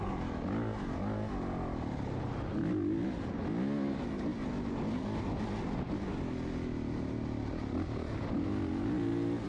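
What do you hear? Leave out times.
Motocross dirt bike engine being ridden hard, revving up and dropping back again and again as the rider works the throttle and gears.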